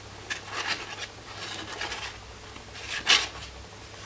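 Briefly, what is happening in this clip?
Tarot cards sliding against one another as they are leafed through by hand: several soft, brief brushing swishes.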